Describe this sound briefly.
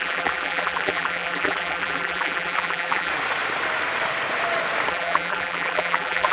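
Large concert audience applauding, dense steady clapping from many hands.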